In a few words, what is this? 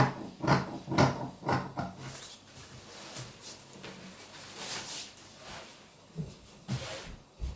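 scissors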